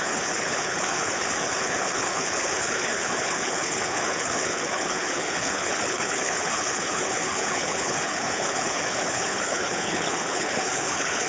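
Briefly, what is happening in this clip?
Steady, even rush of running water, a constant hiss with no breaks.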